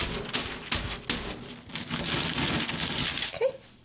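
Vanilla wafer cookies cracking and crunching under a marble rolling pin rolled over parchment paper: sharp cracks for the first second or so, then a dense crunching rustle as the pin rolls, dying away near the end.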